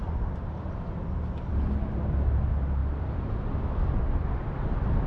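Low, steady rumble of a vehicle engine running, with most of its weight in the bass and a little louder in the second half.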